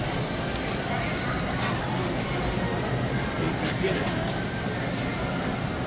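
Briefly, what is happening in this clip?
Busy supermarket ambience: indistinct chatter of a crowd over a steady low hum, with a few sharp knocks.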